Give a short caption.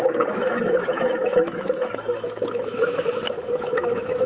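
Underwater gurgling and bubbling water noise picked up by a dive camera beneath the sea, over a steady hum.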